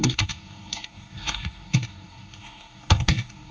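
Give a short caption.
Typing on a computer keyboard.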